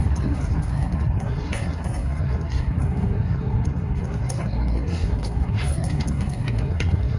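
Dog's collar tags and leash hardware jingling and clicking in short, scattered bursts as the dog moves about sniffing, over a steady low rumble.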